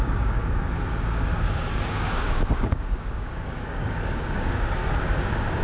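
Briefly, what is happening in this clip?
Wind buffeting the microphone: a steady, loud, low rumbling rush that rises and falls in gusts.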